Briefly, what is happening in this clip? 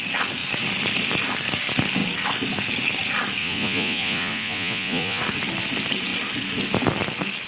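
Boiled whole potatoes frying in hot oil in a kadai: a steady sizzle, with a metal spatula scraping and knocking against the pan now and then as they are stirred.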